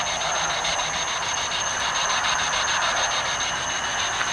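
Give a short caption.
Night insects, crickets, trilling with a steady high tone and rapid pulsing chirps over a faint hiss.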